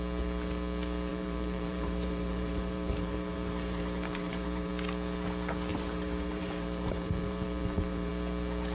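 Steady electrical hum in the meeting room's sound system, with a few faint knocks near the end.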